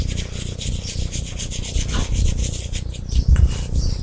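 Paintbrush bristles scrubbing and dabbing watered-down blue acrylic paint onto a plaster figurine, a quick run of scratchy strokes, working the paint into the small pits and crevices of the plaster.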